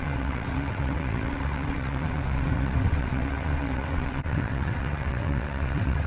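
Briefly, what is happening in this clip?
Running noise heard inside a moving regional passenger train.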